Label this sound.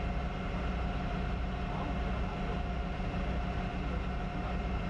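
truck engine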